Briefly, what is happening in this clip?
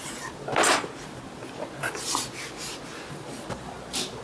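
A large leather hide being handled and pulled off a workbench.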